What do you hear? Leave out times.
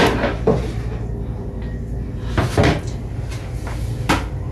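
A plastic basin handled and shifted in a stainless steel sink: a series of short knocks.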